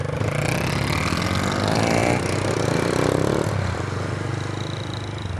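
Motorcycle engine running as the bike is ridden, with wind rushing over the microphone. The sound swells a little about two seconds in and eases after about four seconds.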